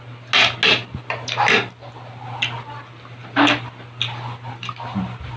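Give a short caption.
Cutlery clicking, knocking and scraping against plastic food containers and a bowl during a meal.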